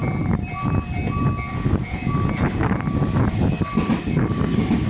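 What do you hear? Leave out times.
Level-crossing warning bells ringing over and over in a steady repeating pattern, under heavy wind noise on the microphone.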